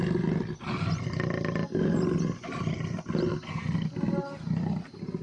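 A big cat roaring and growling in a run of loud, rough calls with short breaks between them.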